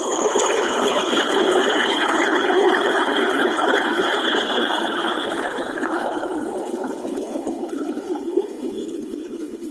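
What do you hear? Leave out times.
Water pouring over a small wooden weir board into the channel below.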